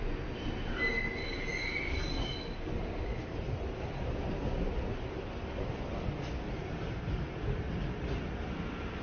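New York City subway train running between stations, heard from inside the car as a steady low rumble of wheels on the track. About a second in, a brief high-pitched wheel squeal lasts a second or so.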